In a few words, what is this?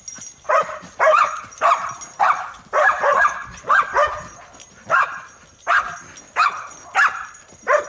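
dog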